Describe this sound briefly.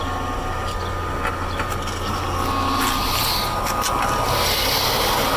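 Patterson-Kelley V-blender running: its electric motor hums steadily as the roller-chain drive turns the stainless-steel V-shell, with a few light clicks along the way.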